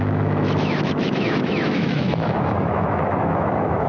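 Battle soundtrack of anti-aircraft gunfire and explosions, dense and continuous, over a low engine drone that fades after about a second. Several short falling whines sound in the first half.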